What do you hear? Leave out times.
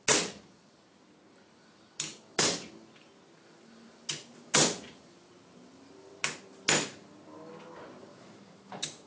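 Hammer tapping a machined metal driver to push an oil seal the last millimetre or so into its bore in the chuck mount housing. About fifteen sharp, ringing metallic taps, often in quick pairs, with short pauses between.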